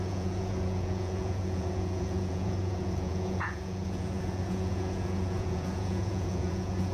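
Steady loud roar with a low hum from a gas stove burner and kitchen ventilation under a wok of simmering sauce. A brief high squeak a little past halfway.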